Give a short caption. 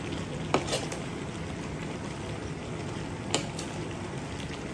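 Pig ears sizzling and bubbling in a soy-vinegar sauce in a wok, a steady hiss.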